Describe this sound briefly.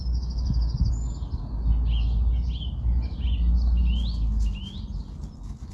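Small songbirds singing and chirping faintly, several quick trills and short repeated notes overlapping, over a low background rumble.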